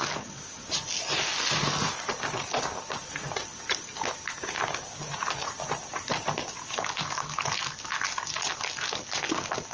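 A wet bar of soap and a foam sponge being squeezed and rubbed by hand in thick lather. Soft wet squelching, with many small irregular crackles and pops from bursting bubbles.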